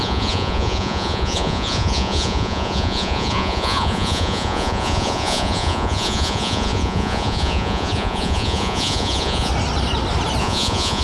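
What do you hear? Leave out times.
Birds chirping busily in many short, high calls over a steady low rumble of background noise.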